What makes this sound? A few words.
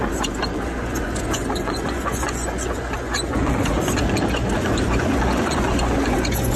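bulldozer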